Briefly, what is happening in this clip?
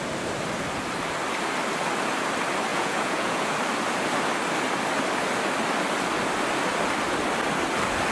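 Rushing mountain stream, a steady hiss of flowing water.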